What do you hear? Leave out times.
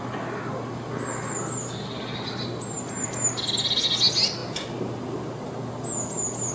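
Blue tit singing: six short phrases, each two or three thin, high notes dropping into a lower trill.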